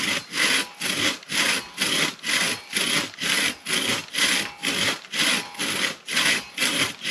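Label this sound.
crosscut saw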